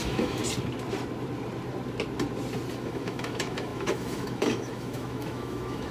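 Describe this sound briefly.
Small clinic supplies being handled: scattered clicks and light clatter.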